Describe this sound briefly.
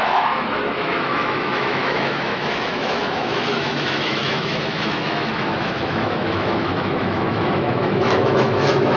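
Loud engine noise of aircraft passing overhead.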